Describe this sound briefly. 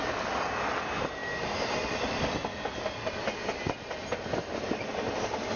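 A double-stacked intermodal container freight train rolls past at close range, with a steady rumble and clatter of steel wheels on rail.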